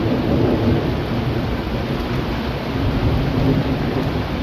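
Rain pouring steadily in a storm, with a low rumble underneath.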